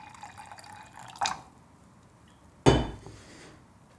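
Liquid poured from a glass teapot into a mug, a thin trickling stream that stops about one and a half seconds in. A single sharp knock just before three seconds in as the teapot is set down.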